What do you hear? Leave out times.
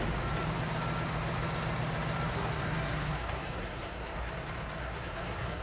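Heavy diesel earthmoving machinery running, most likely the bulldozer.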